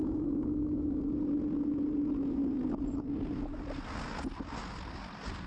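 Wind noise and a steady hum while a bicycle rolls along a paved trail; after about four seconds the hum stops and car traffic is heard going by at an intersection, one vehicle passing with a falling pitch near the end.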